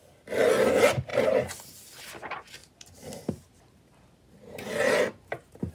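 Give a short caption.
Sliding paper trimmer cutting sheets of paper.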